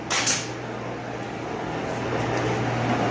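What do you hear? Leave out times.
Pneumatic brad nailer driving nails into MDF cabinet panels.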